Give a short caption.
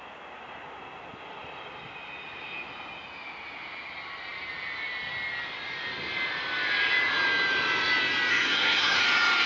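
Avro Vulcan bomber's four Rolls-Royce Olympus turbojets howling as the jet flies low toward and overhead.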